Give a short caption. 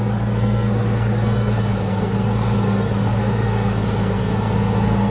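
Truck engine running.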